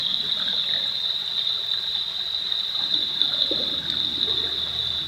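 Shallow forest stream trickling faintly over rocks, under a steady high-pitched hum.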